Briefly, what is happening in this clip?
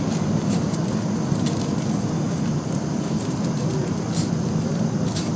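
A dog tussling with a cicada: six or seven short, sharp rasping clicks, scattered irregularly over a steady faint hiss.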